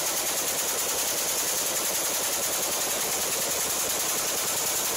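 Belt-fed machine gun firing one long, unbroken burst of fully automatic fire, very loud and close.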